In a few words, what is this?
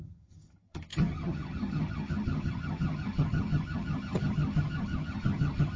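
engine starter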